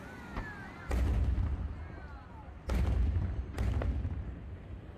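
Aerial firework shells bursting: three loud booms, about a second, three seconds and nearly four seconds in, each trailing off in a low rumbling echo, with a smaller pop just before the first.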